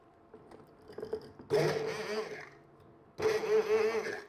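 Stick blender whirring in two short pulses of about a second each, its blade head down in a glass jar, blending hot chai into chocolate to form a ganache emulsion.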